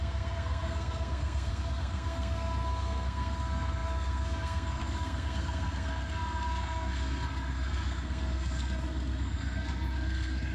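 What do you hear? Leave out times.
Diesel locomotives and coal cars of a Union Pacific coal train rumbling past.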